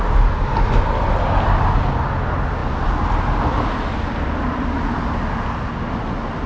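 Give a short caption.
City street traffic heard from a moving bicycle: cars passing over a steady low rumble.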